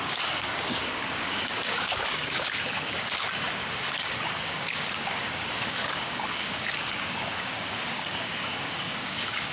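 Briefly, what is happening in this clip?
Night ambience of a steady high insect trill over a constant rush of water, broken by irregular sloshing steps and rustles through wet ground and grass.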